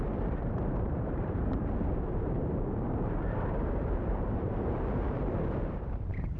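Wind buffeting the microphone: a loud, steady rushing rumble, heaviest in the low end.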